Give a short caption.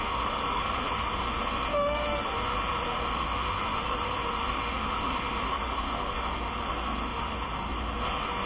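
Steady static hiss from a Galaxy DX33HML CB radio's speaker as it receives an empty channel with no station coming through.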